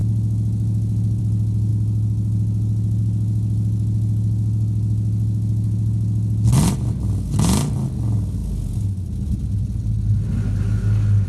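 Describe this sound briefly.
A 1992 Ford F-250's 460 big-block V8 idles with a steady low rumble through true dual exhaust with 30-inch glasspacks and no catalytic converters.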